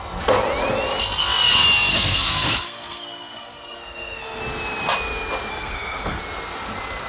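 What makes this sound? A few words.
chop saw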